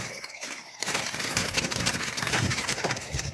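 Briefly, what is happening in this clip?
Cycle rickshaw rattling and clattering over a rough, broken road, a dense, irregular run of metallic clicks and jingles from its frame and fittings.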